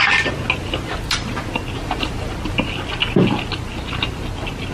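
Close-miked mouth sounds of someone chewing seafood: scattered small wet clicks and ticks, with a short crackle just after the start, a sharper click about a second in and a soft thump about three and a half seconds in.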